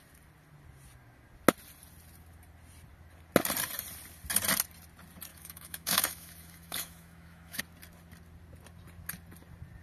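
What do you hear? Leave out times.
Wood being chopped.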